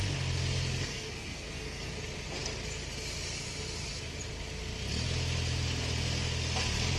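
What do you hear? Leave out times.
Engine running and being revved in steps, its pitch and loudness rising and falling.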